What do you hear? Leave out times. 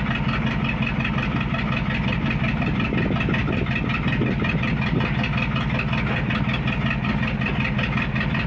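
Engine of a 1973 Ford 600 dump truck running steadily.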